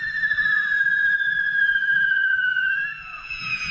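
Correfoc fireworks spraying sparks from the devils' forks, giving long shrill whistles that slowly fall in pitch, one overlapping the next, over a low crowd hubbub.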